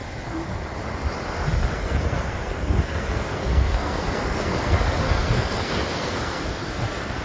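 Ocean surf washing onto the beach, swelling louder through the middle, with gusts of wind rumbling on the microphone.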